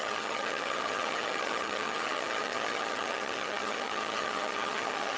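Horizontal metal-cutting bandsaw running, its blade sawing through a bar of aluminium stock. It makes a steady, even whine.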